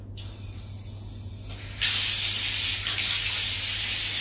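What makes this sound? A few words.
running water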